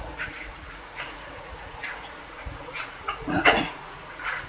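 Crickets chirping in a steady, high-pitched pulsing trill, faint, with a few soft scuffs, the clearest about three and a half seconds in.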